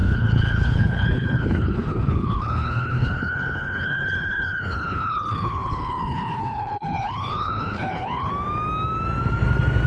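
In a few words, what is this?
siren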